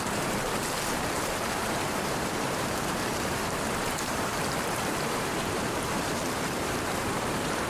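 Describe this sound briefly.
Fast, shallow mountain stream rushing over rocks in a riffle: a steady, even rush of water, with a couple of faint ticks.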